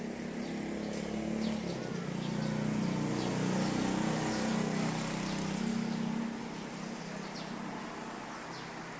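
A motor vehicle's engine running down below, growing louder over a few seconds and then fading away, with birds chirping faintly.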